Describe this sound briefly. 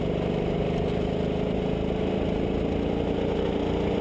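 Racing kart's engine running hard, recorded onboard, its pitch rising and falling as the driver accelerates down the straights and lifts for the corners.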